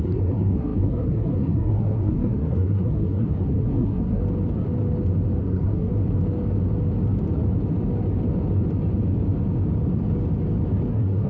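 Steady jet airliner cabin noise on the landing approach: a low rumble of engines and airflow, with a thin steady hum riding over it.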